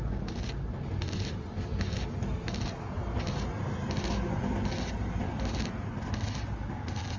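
Stick (arc) welding with a coated electrode on galvanized steel square tubing: the arc crackles and sizzles steadily, surging a little brighter about every 0.7 seconds.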